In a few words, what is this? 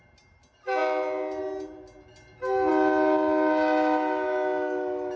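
train horn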